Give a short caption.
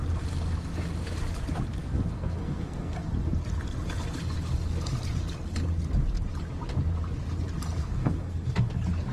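Wind buffeting the microphone over water slapping against a small boat's hull, with a few light knocks.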